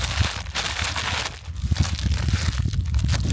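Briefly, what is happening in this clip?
Wind buffeting the microphone with a low rumble, over the crinkling of a Tarptent Scarp 1 Ultra's TNT sailcloth fly as gloved hands handle it.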